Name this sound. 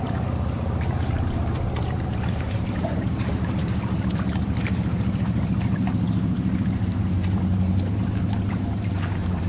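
boat engine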